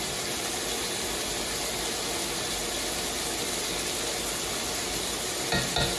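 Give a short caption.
Sliced onions sizzling steadily as they fry in a non-stick pot.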